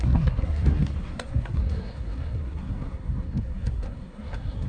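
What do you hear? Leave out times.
Wind buffeting the microphone over the rumble of mountain bike tyres rolling on a dirt singletrack, with scattered clicks and rattles from the bike over the rough ground.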